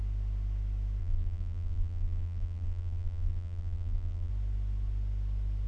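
Steady low electrical hum with a faint hiss, typical of mains hum picked up by the recording microphone chain.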